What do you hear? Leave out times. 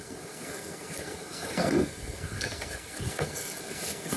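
Cardboard box being handled and opened by hand: scattered taps, scrapes and rustles of the cardboard flaps and packing.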